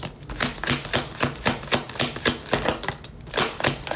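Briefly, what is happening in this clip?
A tarot deck being shuffled by hand, packets of cards slapping onto the deck in a quick series of sharp clicks.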